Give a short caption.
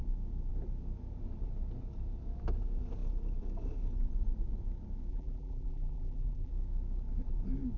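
Off-road vehicle heard from inside the cabin, driving slowly over a rough dirt track: a steady low engine drone and rumble, with scattered knocks and rattles as it goes over bumps.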